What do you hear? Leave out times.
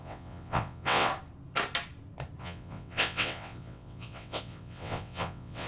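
Hands unwrapping and opening a metal Upper Deck The Cup hockey card tin: an irregular run of knocks, clicks and short rustling scrapes as the tin and its packaging are handled and the lid comes off.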